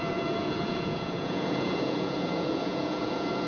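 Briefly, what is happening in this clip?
Rotary carpet-extraction tool working across a carpet, its vacuum drawing through the hose: a steady whining drone over a rushing hiss.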